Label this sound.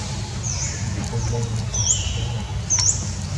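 animal chirps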